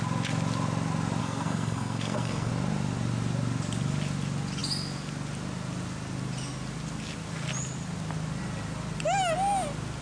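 A long-tailed macaque gives one short, high-pitched call that rises and falls twice, near the end. A steady low hum runs underneath, with a few faint chirps and clicks earlier.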